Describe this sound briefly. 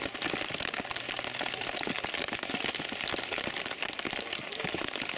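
Heavy rain falling, a dense, steady patter of countless drops striking close by.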